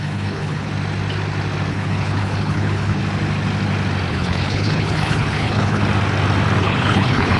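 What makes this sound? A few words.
tractor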